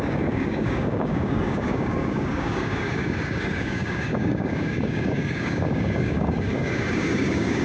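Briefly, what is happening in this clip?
Freight train of flatcars loaded with long welded rails rolling past close by, a steady loud noise of wheels on rails.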